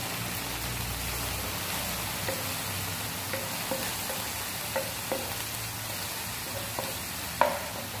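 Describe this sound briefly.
Sliced onions and chillies frying in oil in a non-stick pan, a steady sizzle, while a wooden spatula stirs them. A few sharp knocks.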